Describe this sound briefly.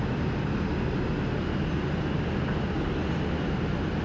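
R142 subway car in motion through a tunnel, heard from inside the car: a steady rumble of wheels on rails and running gear.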